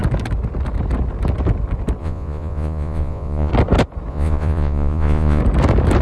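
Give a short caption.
Wind buffeting the microphone over the low rumble of road noise from a car driving along a highway.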